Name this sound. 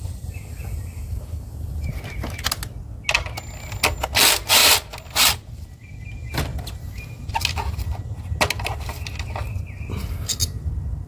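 ignition coil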